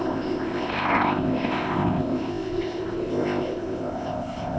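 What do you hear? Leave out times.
Radio-controlled DB7 helicopter flying aerobatic manoeuvres: a steady motor and rotor whine whose pitch shifts slightly.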